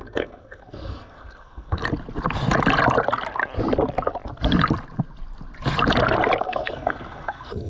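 Water sloshing and gurgling around an action camera held just below the surface, muffled by the water, with two louder rushing spells about three seconds apart.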